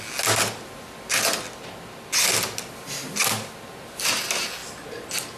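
LEGO Mindstorms NXT Rubik's cube solving robot working through its moves: the plastic arm lifts the cube half out of its cradle and lets it fall back, tipping it over. Each move is a short plastic clatter, about one a second, six times, with quieter mechanism noise between.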